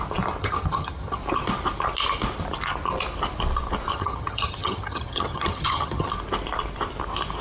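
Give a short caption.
Close-up chewing of goat head meat.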